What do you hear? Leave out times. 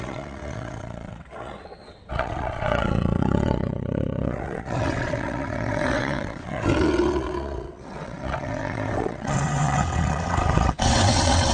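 Tiger roaring and growling.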